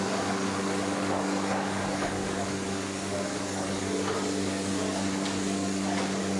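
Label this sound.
vacuum pump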